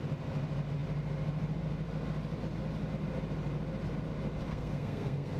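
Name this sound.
bus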